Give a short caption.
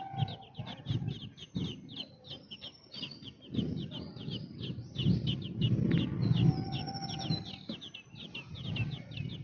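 Songbird nestlings begging in the nest.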